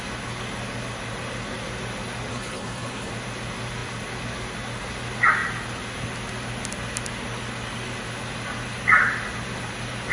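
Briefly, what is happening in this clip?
Steady low machine hum in an aquarium viewing hall, broken by six short high-pitched sounds spaced irregularly through it.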